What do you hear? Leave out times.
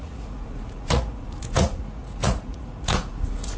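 Sticky slime mixed with crushed eyeshadow being peeled up, kneaded and pressed by hand.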